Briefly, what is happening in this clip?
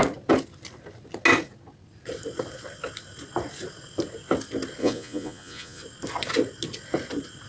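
Wooden spoon stirring a thick molasses and walnut pudding in a stainless steel pot: irregular soft squelching strokes with a few sharp knocks of the spoon against the pot.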